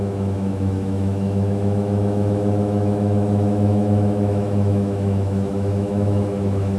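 Cabin drone of a Viking DHC-6-400 Twin Otter's Pratt & Whitney PT6A turboprops and propellers in flight: a steady low hum with many overtones, its pitch wavering slightly.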